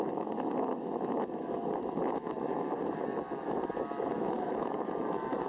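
Small combustion engines of RC model airplanes buzzing in the air, a steady drone under wind buffeting the microphone. About halfway through, one engine's whine stands out more clearly and wavers a little in pitch.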